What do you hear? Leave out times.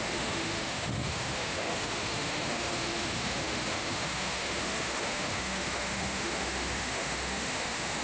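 Waterfall plunging onto rocks, a steady, dense rush of falling and running water.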